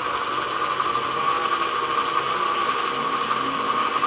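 Cordless drill running steadily with an even high whine, its bit drilling out a steel rivet on a rifle receiver's bottom plate. The rivet is tough going.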